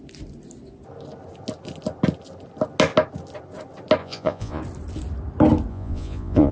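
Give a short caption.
Wooden spoon mixing bibimbap in a ceramic bowl: soft squishing of rice and vegetables.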